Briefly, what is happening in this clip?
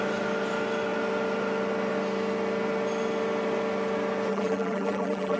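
Tiger 44 scrap baler's hydraulic power unit running, a steady even hum with a fixed pitch.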